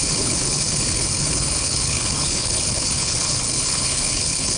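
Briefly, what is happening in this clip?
Wintech MIG 250 welder's arc crackling steadily as a bead is run along painted steel angle.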